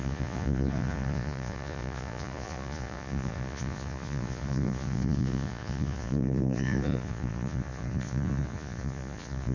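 Wind buffeting the microphone as a low rumble that comes and goes in gusts, with voices of people around.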